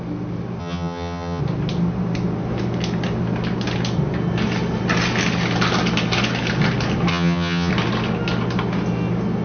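Crackling and clicking of raw chicken breasts and their plastic packaging being handled and drained at a kitchen sink, busiest about halfway through, over a steady low hum.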